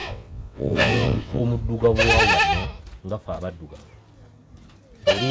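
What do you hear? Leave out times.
A goat bleating.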